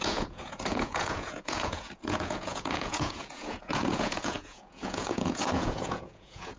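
Perforated tear strip on a cardboard mailer box being pulled off: a run of irregular ripping and crackling of corrugated cardboard, easing off near the end.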